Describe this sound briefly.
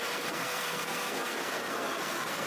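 Kubota M6040 tractor's diesel engine running steadily under load while it drives a rotary tiller, the sound shifting abruptly a few times.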